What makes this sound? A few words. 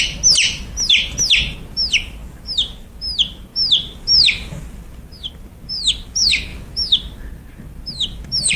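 chick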